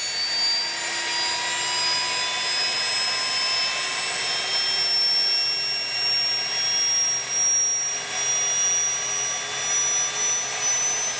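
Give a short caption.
Small gas turbine of a large radio-controlled EC135 model helicopter spooling up.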